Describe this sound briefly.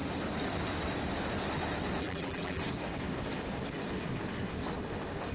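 Passenger train rolling through station tracks, heard from an open carriage window: a steady running rumble with wheels clattering over rail joints and points.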